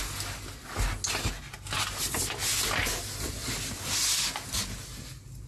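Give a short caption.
Magazine pages being opened and turned by hand: several short paper rustles, with a couple of soft thumps as the booklet is handled.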